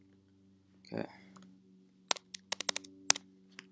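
A quick run of about eight computer keyboard keystrokes a little past halfway, over a faint steady hum.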